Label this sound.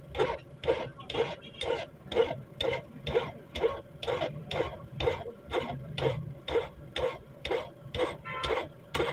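hand file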